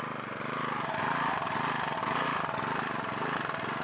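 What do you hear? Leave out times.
Briggs & Stratton 375 Sprint single-cylinder lawnmower engine, with no blade fitted, started by hand.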